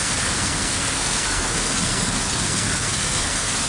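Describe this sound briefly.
Heavy rain pouring onto a city street and pavement, a steady dense hiss of downpour.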